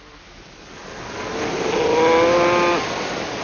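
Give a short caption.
Fur seals calling.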